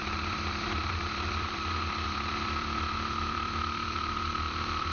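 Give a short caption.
Onboard sound of a Formula Vee racing car's air-cooled Volkswagen flat-four engine running hard, with heavy wind rumble on the microphone.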